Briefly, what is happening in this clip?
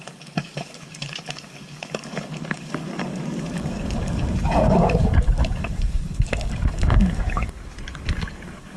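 Sea water splashing and gurgling around an action camera as it goes into the water and back out.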